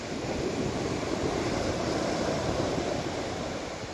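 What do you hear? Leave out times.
Ocean surf breaking on a sandy beach.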